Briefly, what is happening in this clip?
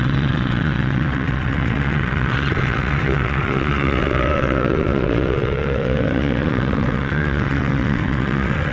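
Beta 200RR two-stroke enduro motorcycle being ridden off-road, its engine revving up and down again and again with the throttle over a steady low rumble.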